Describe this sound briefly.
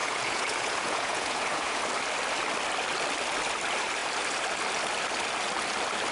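Fresh rainstorm runoff flowing over gravel and around rocks in a shallow wash: a steady rushing of water.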